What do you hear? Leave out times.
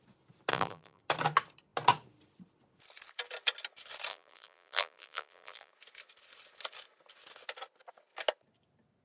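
Glass bottles, jars and plastic containers clinking and knocking as they are set onto refrigerator door shelves and into clear plastic organizer bins: a quick irregular run of light taps and clunks, with a faint low hum underneath for most of it.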